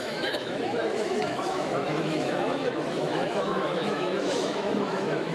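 Many people talking at once in a large hall: a steady hubbub of overlapping voices with no single speaker standing out.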